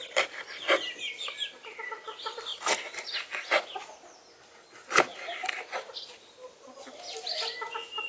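Kitchen knife slicing a green bell pepper on a wooden cutting board: sharp, irregular cuts through the pepper onto the board, the loudest about five seconds in. Chickens cluck throughout.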